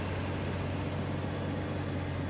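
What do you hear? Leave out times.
Cat D6H Series II crawler dozer's six-cylinder diesel engine running hard under load, with the clatter of its steel tracks.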